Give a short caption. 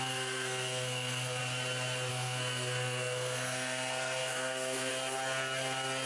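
Electric random orbital sander running steadily against a wooden tabletop edge: an even motor hum with a stack of higher overtones, holding the same pitch throughout.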